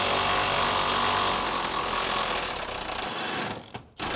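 Impact wrench hammering continuously on a rust-seized rear suspension bolt. It stops briefly about four seconds in, then fires again near the end, and the bolt still does not come loose: it has rusted to the inside of the bushing sleeve.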